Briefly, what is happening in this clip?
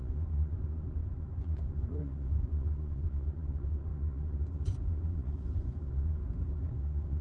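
Steady low hum of an electric blower running, with a few light clicks from a plastic petri dish and tweezers being handled.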